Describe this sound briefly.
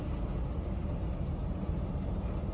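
Steady low rumble of a Mercedes-Benz 1626 coach's diesel engine and road noise, heard inside the cabin while the bus drives at speed.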